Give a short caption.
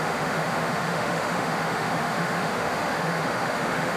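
Steady rushing noise on a Boeing 737-800 flight deck in flight: the hiss of airflow and air conditioning.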